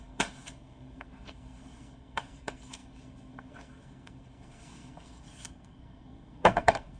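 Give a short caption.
Chocolate scrapers scraping and tapping on a stone slab as melted chocolate is worked by hand to temper it.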